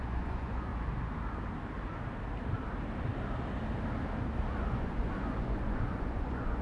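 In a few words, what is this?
animal call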